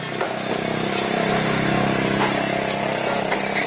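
A small engine running steadily, likely a passing or idling motorbike, loudest in the middle. A few light knocks of a knife blade on a wooden chopping block sound under it.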